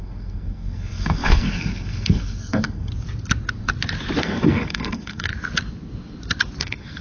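Irregular small clicks and light knocks, with two louder rustling thuds about one and a half and four and a half seconds in, from fishing gear and a rod being handled in a plastic kayak.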